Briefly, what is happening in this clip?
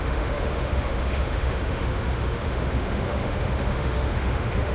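Steady low outdoor rumble on open water.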